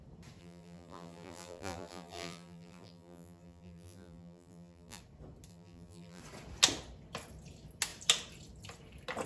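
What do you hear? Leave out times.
Vinegar poured from a bottle into a copper pot of fig chutney, with scattered clicks and knocks of the bottle.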